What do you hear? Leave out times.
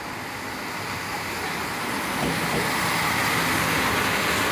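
Two coupled SNCF X73500 diesel railcars arriving at low speed.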